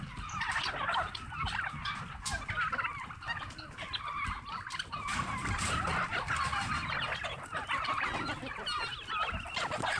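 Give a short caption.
Flock of chickens clucking as they feed on scattered grain, with many calls overlapping throughout.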